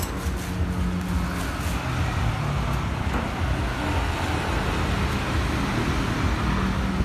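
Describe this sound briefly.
Steady rumble of road traffic.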